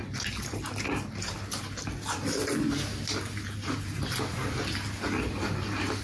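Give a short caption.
A person eating a meal of curry, roti and rice close to the microphone: irregular biting, chewing and wet smacking sounds with small clicks, a few louder than the rest, over a faint steady low hum.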